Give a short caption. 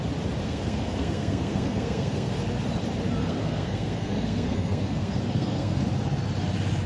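Motorcycle engine running steadily at low speed, heard from the rider's seat, with the tyres rolling through water and mud on a flooded road.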